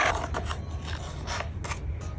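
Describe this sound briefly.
Small metal pick scraping and prying packed sawdust and grime off a chainsaw's housing: a busy run of short scratching and clicking strokes.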